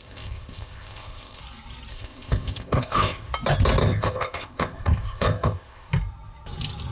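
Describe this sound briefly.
Dishes washed by hand in a stainless steel sink.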